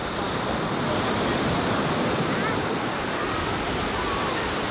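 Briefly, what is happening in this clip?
Ocean surf washing up on a sandy beach, with wind buffeting the microphone.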